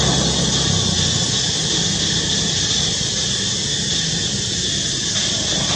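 Steady high-pitched insect chorus, an even hiss without pauses, with a low rumble underneath that drops away about half a second in.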